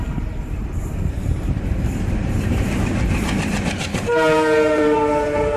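Indian Railways diesel freight locomotives passing close by, engines running with the clatter of wheels on rail joints. A brief horn note at the very start, then a long, loud multi-note horn blast held from about two-thirds of the way in.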